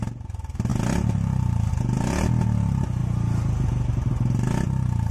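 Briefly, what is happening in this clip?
Royal Enfield Classic 350's single-cylinder engine running through an aftermarket Swagman Indori silencer.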